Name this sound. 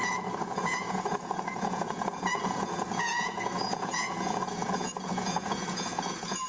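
Wimshurst machine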